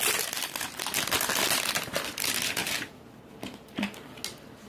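Clear plastic wrap crinkling and tearing as it is pulled off a plastic candy tub for about three seconds. Then a few light clicks and taps from the container.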